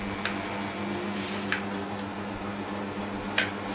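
A few sharp, irregularly spaced small clicks, about five in all with the loudest near the end, over a steady low electrical hum.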